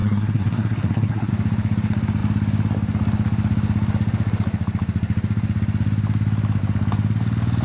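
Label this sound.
ATV engine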